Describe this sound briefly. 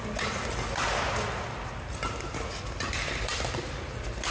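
Doubles badminton rally: the shuttlecock is struck by rackets in a string of sharp smacks at irregular intervals, each with a short ring-out in the hall. Brief shoe squeaks on the court floor come in between.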